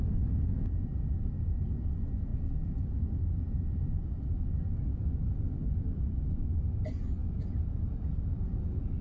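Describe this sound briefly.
Airbus A380 cabin noise on approach with flaps extended: a steady low rumble of airflow and its four Rolls-Royce Trent 900 engines.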